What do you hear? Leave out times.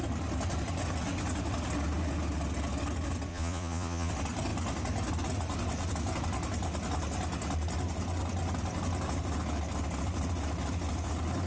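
Drag cars' engines idling at the starting line with a deep, steady rumble.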